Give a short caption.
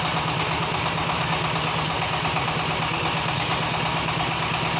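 Diesel engine driving a clay brick extrusion machine, running steadily at a constant speed.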